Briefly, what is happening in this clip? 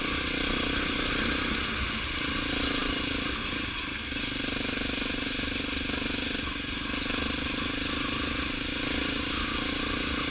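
Honda CRF250L's single-cylinder four-stroke engine running while riding at cruising speed, its note easing off and picking up again a few times with the throttle, over steady wind rumble on the onboard microphone.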